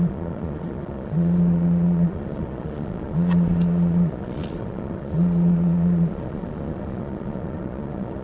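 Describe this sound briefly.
A few clicks.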